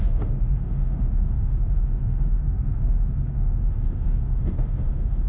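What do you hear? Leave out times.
Car driving in heavy rain: a steady low rumble of engine and road noise.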